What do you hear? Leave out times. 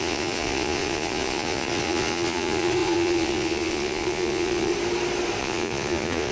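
The freshly rebuilt Ford 300 straight-six of a 1965 Mercury M100 pickup running just after start-up, with a steady tone over the engine noise.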